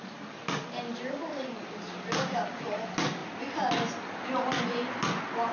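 A basketball dribbled on a concrete floor: six sharp bounces at uneven intervals, a second or less apart after the first.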